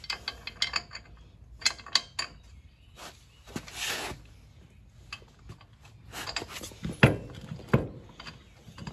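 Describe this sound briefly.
Steel tire chain on a garden tractor's rear tire clinking and rattling in short, irregular bursts as its links are handled and pulled tight, with a few sharper knocks.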